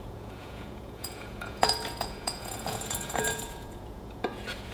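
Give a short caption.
Chef's knife chopping dark chocolate on a wooden cutting board: repeated crisp cuts and knocks of the blade against the board.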